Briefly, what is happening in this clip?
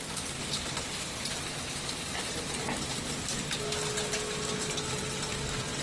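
Hail falling with heavy rain: a steady hiss of rain with many sharp, irregular ticks of hailstones striking the ground.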